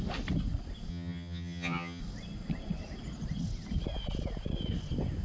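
Low rumble of wind and handling noise on the microphone, with a single click about one and a half seconds in and a quick run of knocks and clicks a little later, under faint high bird chirps.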